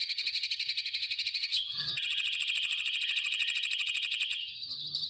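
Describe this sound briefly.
Ashy drongo singing a continuous, rapid chatter of tightly packed sharp notes.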